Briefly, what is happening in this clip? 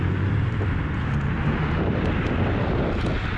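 Ride noise on a Dualtron Victor electric scooter pulling away from a junction and picking up speed, with street traffic around it.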